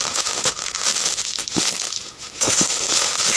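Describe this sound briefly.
Close rustling and crackling of dry crop litter against the microphone of a phone lying on it, in irregular bursts.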